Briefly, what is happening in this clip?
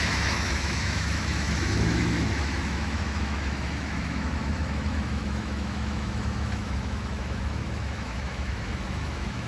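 Alfa Romeo Stelvio Quadrifoglio's 2.9-litre twin-turbo V6 idling with a steady low hum.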